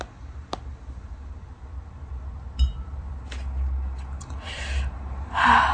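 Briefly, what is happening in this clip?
A woman's impatient sigh.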